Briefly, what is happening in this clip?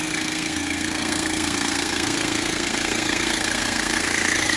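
Electric demolition hammer running continuously as it hammers an earth rod down into the ground.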